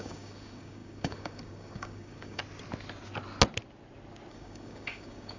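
Scattered light clicks and taps against a plastic tub and a hard tabletop, with one sharp knock about three seconds in.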